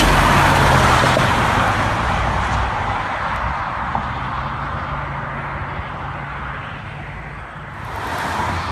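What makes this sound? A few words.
siren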